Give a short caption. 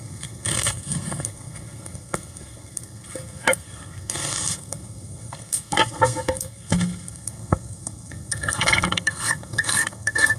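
Handling noises: scraping, rubbing and light knocking.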